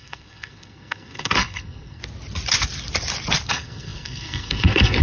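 Starting about one and a half seconds in, scattered snaps and crackles of twigs and leaf litter on a forest floor, then a few dull thuds near the end, as of steps or handling in the undergrowth.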